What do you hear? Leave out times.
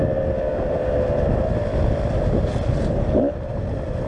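Enduro motorcycle engine running steadily on a trail ride, its note drifting slightly up and down with the throttle.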